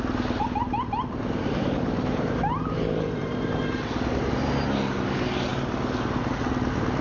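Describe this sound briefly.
BMW GS adventure motorcycle riding at steady speed, its engine running under a constant rush of wind, as heard from the bike's own camera.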